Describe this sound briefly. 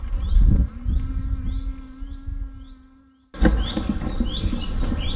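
Outdoor summer ambience: a bird repeats a short, high, falling chirp, and a fly buzzes with a wavering hum.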